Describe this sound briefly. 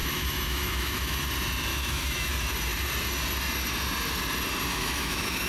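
Loud, steady roar of a chassis-dyno cell: a large cooling fan blowing air at a Lotus Exige held on the dyno rollers, with the car's engine running.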